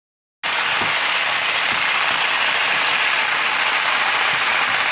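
Several battery-powered Tomy/Trackmaster toy trains running on plastic track: a steady, loud whirr and rattle of their motors and gears. It starts suddenly about half a second in, after silence.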